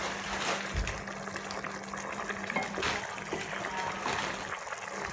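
A thick stew bubbling and simmering in a pot, stirred with a wooden spatula, with a few sharp clicks of the spatula against the pan. A faint steady hum runs underneath.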